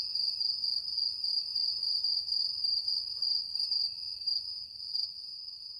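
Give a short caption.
Crickets chirping.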